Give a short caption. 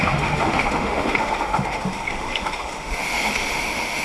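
Scuba regulator breathing heard underwater.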